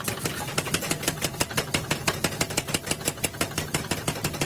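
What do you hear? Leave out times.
Power hammer pounding a red-hot pick-axe blank in rapid, even blows, over the steady hum of the running machine.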